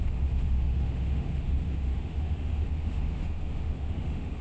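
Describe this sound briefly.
Cabin noise inside a moving KMB bus at road speed: steady low engine and tyre rumble, with a few faint clicks or rattles.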